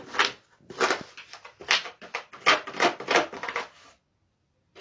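A series of short scratching strokes, about two a second for some four seconds, then one more shortly before the end.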